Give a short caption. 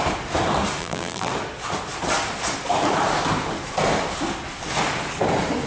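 Grapplers' bare feet and bodies scuffling and thudding on foam mats in irregular knocks and scrapes, with a few short grunts during the scramble.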